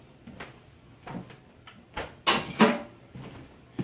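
A few soft knocks, then two louder clunks close together about two and a half seconds in and one more near the end: objects being handled and set down in a kitchen.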